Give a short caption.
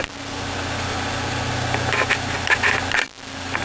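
A steady low electrical hum.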